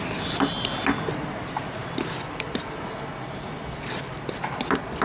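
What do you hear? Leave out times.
Metal hand peeler scraping the skin off a green papaya in short strokes, with a few sharp knocks and taps.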